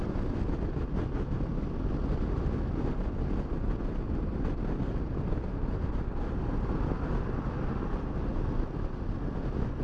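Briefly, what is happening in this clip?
Steady wind rush on the microphone over the hum of a Kawasaki Versys 650 parallel-twin motorcycle cruising at constant highway speed.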